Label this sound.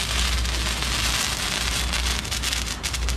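firework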